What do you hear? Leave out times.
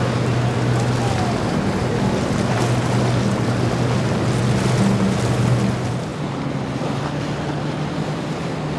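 Motorboat engines running steadily over water wash and wind noise on the microphone.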